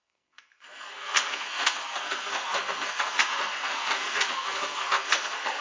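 Micro Scalextric slot car running round its plastic track: a small electric motor whirring with the rattle of the car in the slot, and a few sharp clicks along the way. It starts about a second in and stops just before the end.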